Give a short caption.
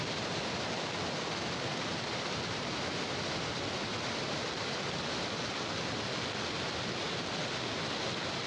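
Steady, even rush of flowing water that goes on without a break.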